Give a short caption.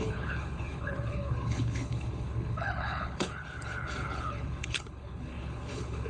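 Meat cleaver chopping raw chicken on a thick wooden chopping board.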